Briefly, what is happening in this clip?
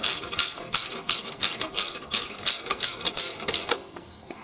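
Ratchet wrench with a 5/16-inch socket clicking as a bolt on a lawn mower's recoil starter housing is turned.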